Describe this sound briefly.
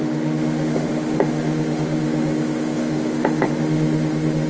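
A steady low appliance hum, like a fan or air conditioner.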